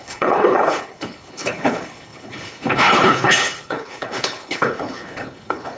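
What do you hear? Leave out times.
Irregular metal knocks and clanks at a cast-iron bench vise as a copper ring lug is crimped onto heavy battery cable, with a few short falling squeaks late on.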